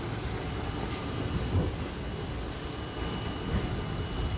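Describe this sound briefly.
Interior of an R32 subway car moving along an elevated station platform: a steady low rumble of wheels and running gear with a faint steady high tone over it. A few sharp knocks from the car.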